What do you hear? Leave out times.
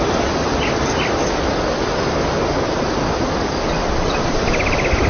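Outdoor field ambience.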